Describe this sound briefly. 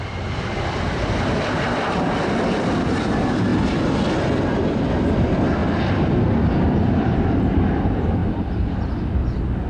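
Jet airliner engines at climb power as planes pass overhead after takeoff, with a high whine that slides down in pitch on each pass.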